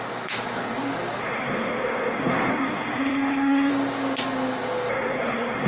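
Electric pottery wheel motor humming, its pitch rising as the wheel head spins up a couple of seconds in and shifting again later. Two sharp clicks, the first about half a second in and the loudest sound here, the second at about four seconds, then a faint tap near the end.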